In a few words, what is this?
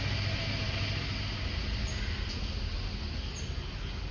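bird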